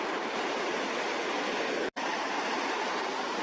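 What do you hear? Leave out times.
Ocean surf: small waves breaking and whitewater rushing in a steady wash.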